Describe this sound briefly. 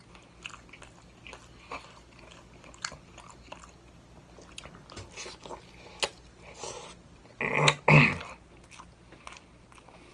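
Close-miked eating of baked chicken by hand: wet chewing with frequent sharp lip-smacking and mouth clicks, and finger licking.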